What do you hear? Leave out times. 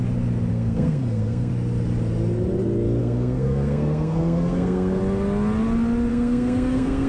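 Suzuki Hayabusa's inline-four engine, heard from the rider's seat over wind rush.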